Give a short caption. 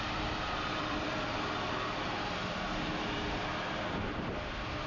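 Old tanker truck driving past, its diesel engine running loud and steady.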